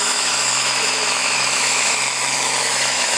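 John Deere farm tractor's diesel engine running flat out under heavy load as it drags a weight-transfer sled in a tractor pull, a loud, steady engine note that holds without a break.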